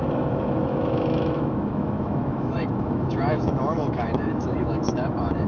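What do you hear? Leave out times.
Steady engine and tyre drone inside a Nissan GT-R R35's cabin while it cruises at freeway speed.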